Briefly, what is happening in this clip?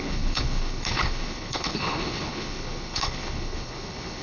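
About half a dozen faint, scattered clicks from working a computer, likely mouse or trackpad clicks and key presses, over quiet room tone.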